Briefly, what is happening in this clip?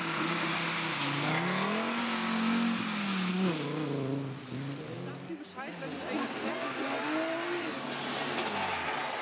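Rally car engine, a BMW E36 3 Series saloon, revving hard on a loose gravel stage, its pitch rising and falling with gear changes and throttle lifts over the crunch of tyres on gravel.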